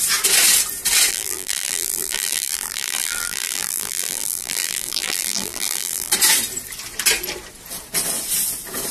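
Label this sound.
kitchenware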